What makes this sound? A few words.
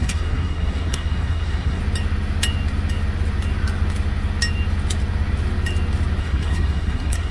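clinking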